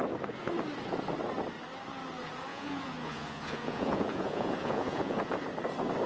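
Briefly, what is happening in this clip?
Heavy wheel loader's diesel engine working under load, with rattling and clatter of earth and stones.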